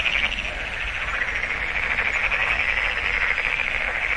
Frogs and geese in a swamp
Listen to frogs and geese in the middle of the night in a swamp during my holiday in Limburg (Netherlands). Recorded with the Zoom H5 recorder + Audio-Technica BP4025 Microfoon in a RØDE Blimp Windshield and Shock Mount System.
ambiance, ambience, bird, birds, BP4025, field-recording, forest, frogs, geese, insects, marsh, marshes, nature, pond, spring, swamp, toads, wetlands, wildlife